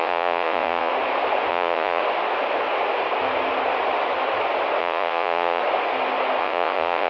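Steady rush of a shallow river running fast over rocks, with several small waterfalls spilling down a mossy rock bank.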